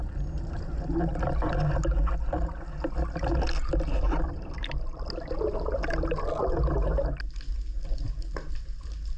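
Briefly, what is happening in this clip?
Underwater water noise heard through a camera housing on a speargun: a steady low rumble of water moving, with scattered knocks and clicks from the gun and line being handled.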